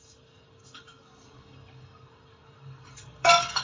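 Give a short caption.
Stainless steel lunch-box containers and lids clinking and clanking against each other and the counter as they are handled.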